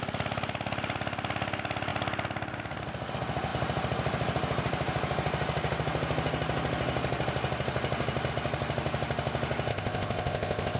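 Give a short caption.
The 8.5 hp diesel engine of a multi-purpose chopper-grinder running steadily under power.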